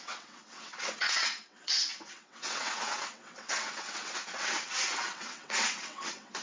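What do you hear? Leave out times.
Steel trowel scraping, scooping and spreading wet mortar over a concrete floor to level it: many irregular scrapes and clacks.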